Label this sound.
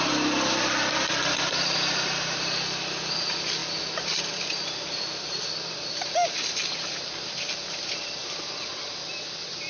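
vehicle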